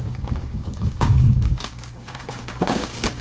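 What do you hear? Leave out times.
Baseball card hobby box being opened and emptied by hand: a string of short rustles, crinkles and taps as the cardboard lid and flaps are handled and the wrapped card packs are lifted out and set down on a table.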